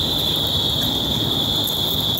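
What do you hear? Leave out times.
Crickets trilling steadily in the background, faint.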